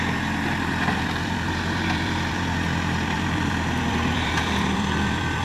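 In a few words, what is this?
backhoe engine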